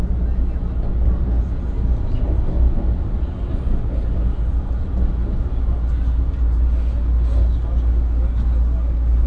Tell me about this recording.
Metro ride from Hauptbahnhof to Schottenring. recorded with Soundman OKM + Sony D100, sound posted by Katarzyna Trzeciak